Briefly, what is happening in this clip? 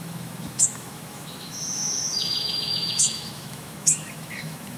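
Birds chirping: short high chirps.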